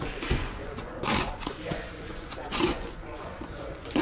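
Packing tape on a cardboard shipping case being cut open, with two short rasps about a second and a half apart over faint handling noise.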